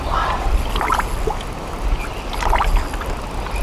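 A spinning reel being wound in on braided line under the load of a hooked pike, heard faintly over a steady low rumble of wind and lake water around a small boat.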